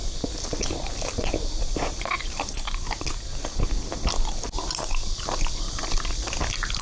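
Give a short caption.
Close-miked eating: a person biting and chewing soft, sticky glutinous rice pastries, with many small mouth clicks and smacks throughout. A steady high hiss lies underneath.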